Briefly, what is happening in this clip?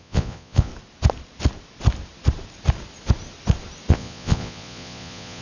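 Footsteps on dry, grassy ground.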